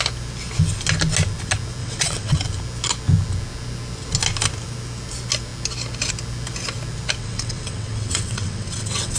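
Small metal cabinet hinges clicking and tapping against each other and a ruler as they are handled and lined up, in irregular light clicks, most of them in the first half, over a steady low hum.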